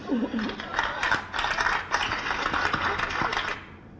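Audience applauding, many hands clapping together, which cuts off suddenly near the end.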